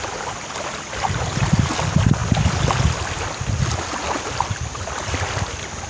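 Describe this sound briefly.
Small waves lapping at the reservoir's edge, a steady watery wash.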